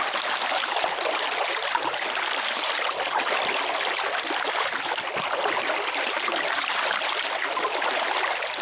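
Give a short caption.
Water rushing and splashing along the hull of a Venture Flex 11 kayak as it moves quickly downstream, close to the camera.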